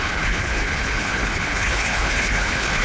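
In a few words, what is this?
river rapid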